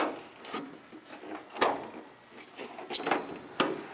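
Metal clicks and clunks of a 1964 Chevy C10 pickup's hood latch being worked and the hood lifted, with a brief high-pitched squeak about three seconds in.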